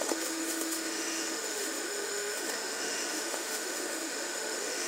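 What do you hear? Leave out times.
Masking tape being cut and peeled off a freshly painted outboard motor hood.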